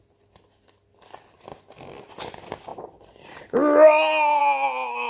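Paper pages of a picture book rustling as they are handled and turned, then, about three and a half seconds in, a woman's voice giving a long, loud imitation of a lion's roar that slides down in pitch.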